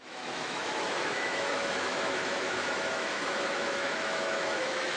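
Several O gauge model trains rolling along the layout's three-rail track: a steady, even rumble and rush of wheels on rail with faint tones above it, fading in just after the start.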